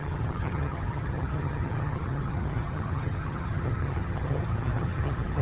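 Steady low rumble of tyre and engine noise inside a car's cabin while driving at highway speed.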